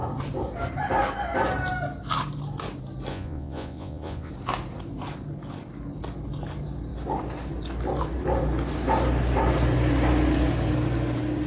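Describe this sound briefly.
Close-up chewing and crunching of raw vegetables, in short sharp crunches.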